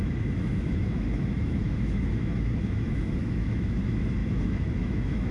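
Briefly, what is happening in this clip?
Boeing 737-800 cabin noise heard from a window seat behind the wing: the CFM56-7B engines and airflow making a steady low rush with a thin high whine above it, as the jet descends toward landing.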